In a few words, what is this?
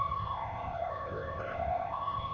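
siren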